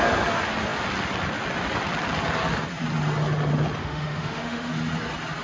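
Small jet boat's Kawasaki engine running under way, with the rush of water and wind around the hull. The engine tone steadies about three seconds in.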